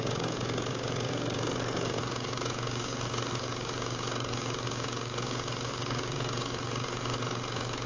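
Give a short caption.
Century 35mm film projector running in a carbon-arc projection booth: a steady mechanical running sound with a strong low hum. It changes character abruptly a few times as different parts of the machine come close.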